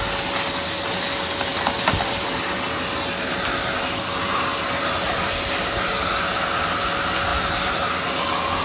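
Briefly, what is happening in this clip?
Vacuum cleaner running steadily with a constant whine and suction rush, its hose nozzle sucking dust out of an upright vacuum's brush-roll housing.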